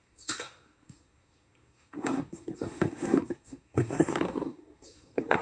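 Hockey stick and pucks clacking on a homemade shooting pad: a couple of sharp clacks near the start, then three bursts of quick taps and knocks from a bit over one and a half seconds in, as the puck is handled and shot.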